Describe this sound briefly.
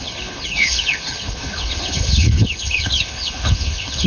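Domestic chickens cheeping and clucking in many short calls.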